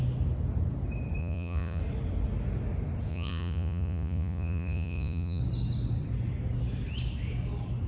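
Wild songbirds calling over a steady low outdoor hum: a short level whistle repeated every few seconds, sharp falling notes, and a quick run of high notes stepping down in pitch about four and a half seconds in.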